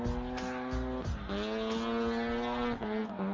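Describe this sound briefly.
Carbureted, bridgeported 13B rotary engine in a Mazda Miata drifting, held at high revs with the pitch dropping and climbing again several times, over tyre squeal and skidding.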